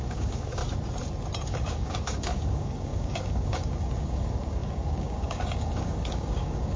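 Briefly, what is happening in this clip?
A folding metal spatula scraping and tapping in a small camping frying pan of egg over a gas stove: scattered light clicks and scrapes.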